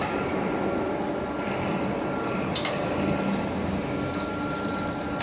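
M7150 surface grinder running under test: a steady machine hum with a faint high whine, broken by three sharp clicks, the loudest about two and a half seconds in.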